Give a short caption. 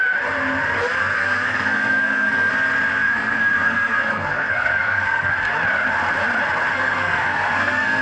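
Nissan 180SX's turbocharged SR20DET four-cylinder held at high revs while drifting, with the rear tyres squealing steadily; the revs dip briefly and climb back several times, heard from inside the cabin.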